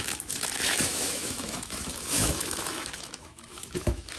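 Clear plastic packaging crinkling and rustling as a rolled diamond-painting canvas is handled in and out of its plastic dust-cover bag. There are louder bursts of crinkling about one and two and a half seconds in.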